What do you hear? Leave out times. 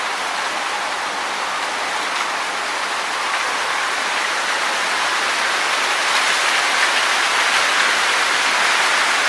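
Wind rustling through tree leaves.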